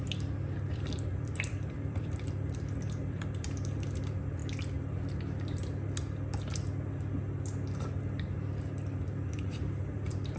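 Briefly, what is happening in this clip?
Wet squishing and irregular sticky clicks as raw chicken pieces are turned through a thick marinade with a spatula in a glass baking dish, over a steady low hum.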